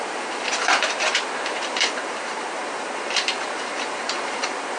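A few faint clicks and taps of fingers working a small RC plane's battery out of its compartment, the sharpest about a second in.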